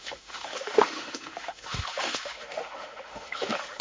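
Shallow stream water splashing and sloshing around a person wading in rubber boots, with a few knocks, the sharpest about a second in.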